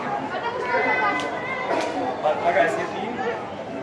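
Chatter of several children's voices, with a child calling out an answer to a riddle.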